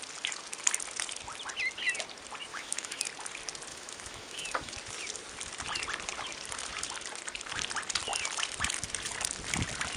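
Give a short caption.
Ducks, goslings and chickens drinking and dabbling in a shallow muddy puddle: bills splashing and slurping in the water, with scattered short, high peeps.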